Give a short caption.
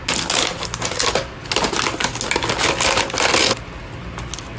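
Plastic packaging of a roasted seaweed snack pack crinkling and crackling as it is handled and a seaweed sheet is pulled out of its tray.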